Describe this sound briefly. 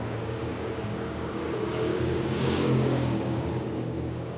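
Thunder Bomber dirt-track stock cars running together around the clay oval.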